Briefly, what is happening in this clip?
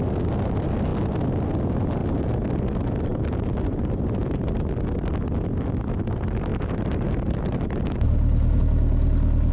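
Piper Super Cub's piston engine and propeller running steadily in flight, a constant low engine hum.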